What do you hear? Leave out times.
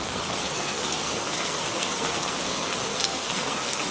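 Steady rain.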